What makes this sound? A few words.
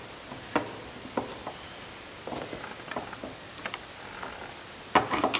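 screwdriver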